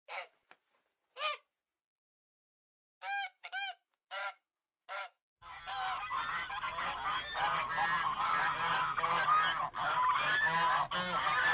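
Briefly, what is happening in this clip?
Geese honking.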